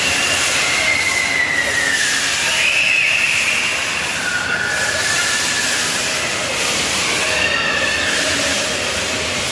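Steady loud din of an indoor amusement area, with high squealing tones that rise and fall, each lasting about a second, recurring throughout.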